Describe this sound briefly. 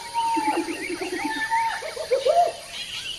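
Several wild birds calling together.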